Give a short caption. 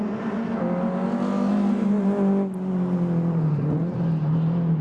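Alfa Romeo Giulia GTAm race car's twin-cam four-cylinder engine revving hard under full throttle, its pitch climbing and falling with the throttle and gear changes.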